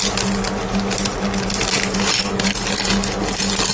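Clear plastic packets crinkling and rustling as they are handled, in short scattered crackles.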